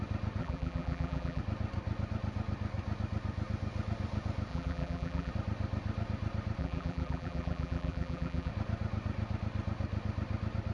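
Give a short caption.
1992 Honda XRV750 Africa Twin's liquid-cooled V-twin engine idling with an even, unchanging beat.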